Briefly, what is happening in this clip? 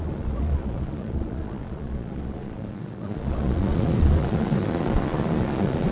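Sikorsky VH-3D Sea King helicopter (Marine One) running on the ground with its main rotor turning.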